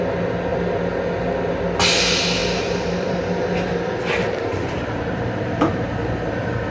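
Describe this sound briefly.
Toilet of an M7 railcar flushing.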